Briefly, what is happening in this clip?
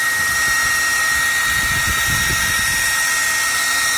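Hair dryer blowing on a fresh coat of paint on a crankbait to dry it.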